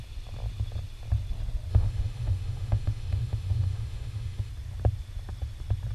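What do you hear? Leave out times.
Wind buffeting the camera microphone.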